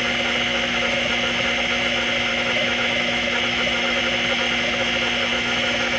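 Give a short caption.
Opened Seagate ST-212 MFM hard drive running a seek test: a steady whine and buzz from the spinning platter and the stepper-motor head actuator sweeping the heads back and forth, with no separate clicks standing out. The drive is damaged and no longer stores data, but still spins and seeks.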